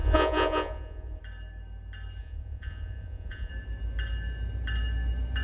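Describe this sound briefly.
Commuter rail diesel locomotive arriving at a platform.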